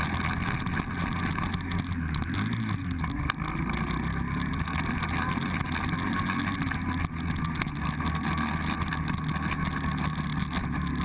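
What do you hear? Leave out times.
Quad bike (ATV) engine running steadily while riding.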